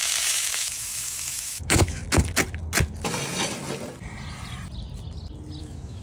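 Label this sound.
sizzling meat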